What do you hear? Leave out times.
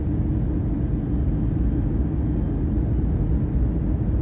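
Airbus A320 cabin noise on the approach to landing: steady engine and airflow rumble with a constant low hum.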